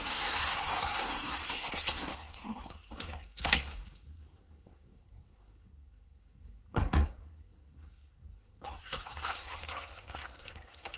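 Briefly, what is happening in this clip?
Hot chicken stock poured from a pressure cooker through a stainless-steel colander, splashing and running into the bowl and sink in two spells. Metal clunks of pot and colander come in between.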